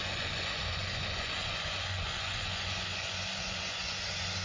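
Aerosol can of brake cleaner spraying in a continuous steady hiss onto the rusted armature of a 12 V DC worm drive motor, cleaning off the rust and gunk.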